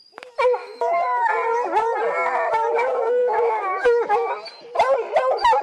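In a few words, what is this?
dog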